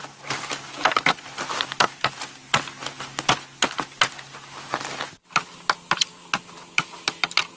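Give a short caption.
Bamboo being chopped with a blade.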